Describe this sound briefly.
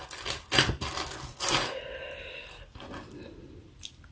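Small metal jewelry findings, lobster-claw clasps and fine chain, clicking and clinking in the fingers as they are unhooked.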